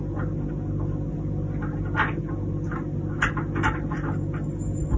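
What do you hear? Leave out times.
Light, irregular clicks and taps of a hand tool driving screws into the wooden parts of a small flat-pack table, over a steady low hum.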